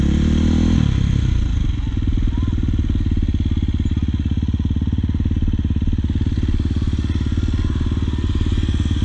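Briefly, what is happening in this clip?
Husqvarna FC450 dirt bike engine running while riding.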